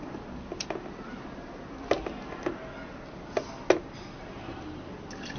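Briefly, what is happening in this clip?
Barista making drinks: frequent sharp clinks and taps of cups and utensils.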